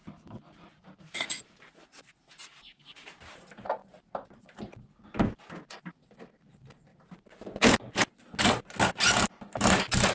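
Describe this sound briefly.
Angle grinder running, with short bursts of grinding on steel that throw sparks.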